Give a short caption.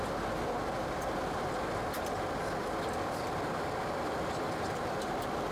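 Steady cabin noise on a Boeing 737-800 flight deck in flight: an even rush of airflow over the nose and windshield with the engines' hum under it, and a few faint ticks.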